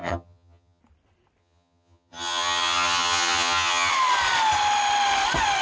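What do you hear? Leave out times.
Skil cordless drill driving a screw through a metal bracket into a wooden post.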